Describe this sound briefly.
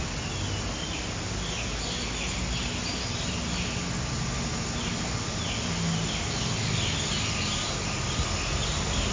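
Steady hiss of heavy rain.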